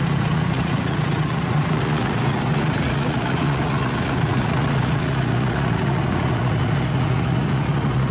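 Engine of a homemade crawler-tracked rice harvester running steadily as the machine drives and turns on its tracks.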